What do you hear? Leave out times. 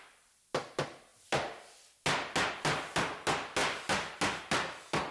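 Rubber mallet striking a rift-cut white oak face board, driving it down onto a glued box beam mantel to seat its tight mitre and rabbet joints.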